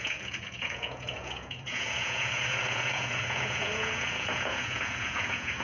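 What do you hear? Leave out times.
A spatula scraping chopped green chillies off a plastic cutting board into hot oil in a karahi.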